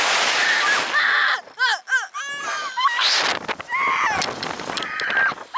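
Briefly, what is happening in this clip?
Two girls screaming on a slingshot amusement ride as it launches them.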